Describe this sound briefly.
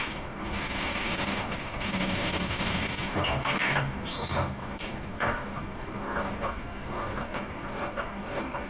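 Cloth being slid and handled beside a sewing machine.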